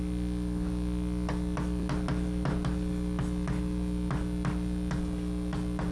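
Chalk clicking and tapping on a blackboard as a line is written: a run of short, sharp, irregular clicks starting about one and a half seconds in, over a steady electrical hum.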